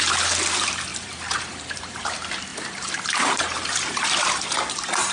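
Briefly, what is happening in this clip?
Pug puppy splashing and pawing at the water in a shallow plastic kiddie pool, in irregular spells of sloshing and slapping.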